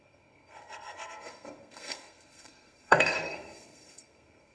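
Steel chuck backing plate being worked onto a metal lathe's spindle taper: metal scraping and rubbing on metal for a couple of seconds, then a sharp metallic clank about three seconds in that rings briefly as the plate goes home on the recut taper.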